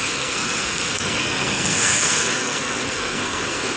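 Steady wind and road hiss from a motorcycle under way, with one sharp click about a second in and a brief swell of hiss around two seconds in.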